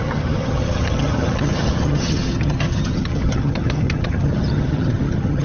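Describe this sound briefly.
Car engine and tyre noise heard from inside the cabin as the car rolls slowly: a steady low rumble.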